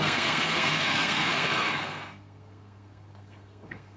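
Food processor motor switched on, grinding dry oats with cocoa powder and spices into a powder. It starts suddenly, runs steadily for about two seconds, then winds down.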